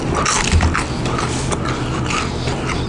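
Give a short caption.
Close-miked biting and chewing of crispy breaded fried food.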